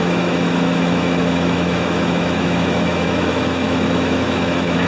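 Steady machine hum with an even hiss and a few constant tones, unchanging throughout, like a fan or other appliance running in the background.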